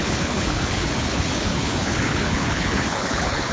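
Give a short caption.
Steady roar of floodwater rushing over a dam spillway and down a swollen river.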